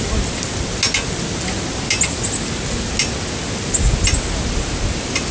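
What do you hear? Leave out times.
Chains and snap hooks clinking as a hanging AR-500 steel target plate swings after a hit.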